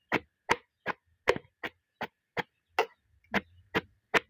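A steel chopping tool striking down through chopped vegetable pieces against a steel bowl: a sharp chop with a short metallic ring, repeated in an even rhythm a little under three times a second, about a dozen strokes.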